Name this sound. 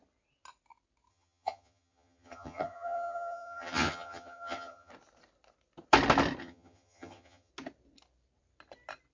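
rooster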